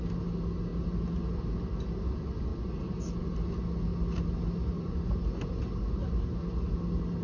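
Steady low rumble inside the cabin of a Boeing 717-200 with its rear-mounted Rolls-Royce BR715 turbofans running, with a low steady hum that comes and goes and a few faint clicks.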